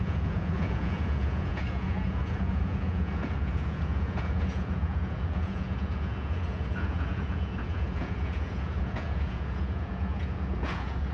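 Passenger coaches of a diesel-hauled express train rolling past along a station platform: a steady low rumble with the clatter of wheels over the rails.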